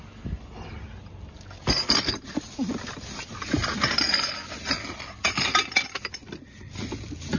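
Glass carafe of a Moulinex drip coffee maker clinking and knocking as it is handled inside a rustling plastic bag. The knocks and rustles come in bursts, loudest about two seconds in and again from about four to six seconds in.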